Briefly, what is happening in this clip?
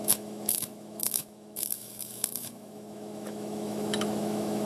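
Arc welder humming steadily.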